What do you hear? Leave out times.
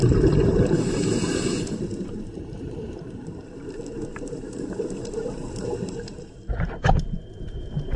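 Scuba diver breathing through a regulator underwater.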